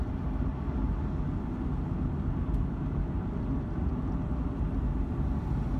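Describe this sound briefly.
Steady road and engine noise from a car driving at city speed, heard inside the cabin: a low rumble of tyres and engine with an even hiss.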